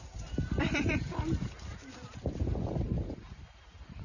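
A pony whinnying: one short, wavering call about a second in, over low thumping and rumble.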